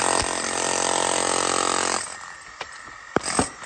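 Electric demolition hammer with a wide chisel bit hammering render off brickwork, running steadily and then stopping about two seconds in. A few sharp clicks and knocks follow.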